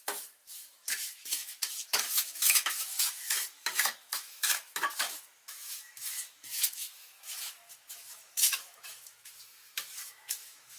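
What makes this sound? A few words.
sheet metal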